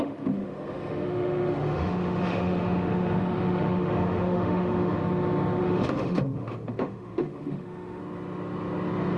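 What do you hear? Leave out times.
Schwabe DG75 straight-ram hydraulic platen press running.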